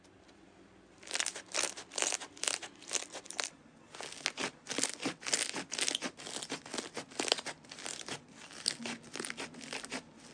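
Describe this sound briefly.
Hands pressing and kneading slime, with dense crackling and popping. A crunchy foam slime crackles first.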